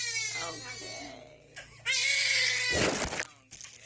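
Baby crying hard in two long, high-pitched wails, the first falling in pitch, with a brief rustling noise near three seconds in.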